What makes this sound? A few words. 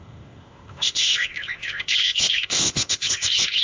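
budgerigar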